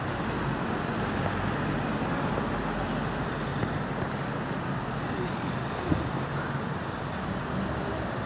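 Steady outdoor city noise, like distant road traffic, with a single faint click about five and a half seconds in.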